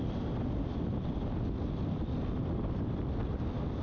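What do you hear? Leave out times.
Racing go-kart engine running hard at speed, heard onboard, with heavy wind noise on the microphone.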